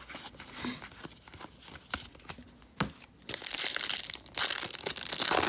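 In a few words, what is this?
card pack wrapper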